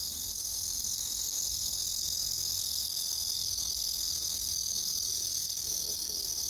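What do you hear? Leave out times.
Blackish cicada (Cryptotympana atrata) singing.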